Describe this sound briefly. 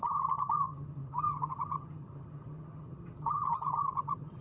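Zebra dove (perkutut) cooing.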